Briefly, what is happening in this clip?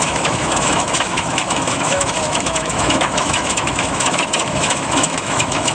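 Hailstones falling hard, a dense, continuous clatter of countless small impacts on a vehicle and on the hail-covered ground.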